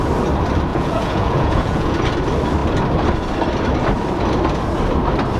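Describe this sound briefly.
Narrow-gauge railway carriage running along the track: a steady rumble with the clickety-clack of the wheels over the rail joints and a faint steady whine.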